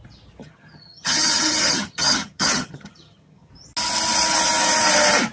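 Cordless drill-driver driving screws to fix a small tweeter into a speaker cabinet: a run of under a second, two short blips, then a longer run of about a second and a half.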